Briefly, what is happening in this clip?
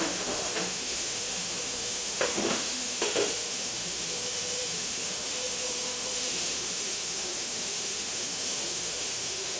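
Steaks sizzling on hot cast-iron sizzle platters, a steady hiss.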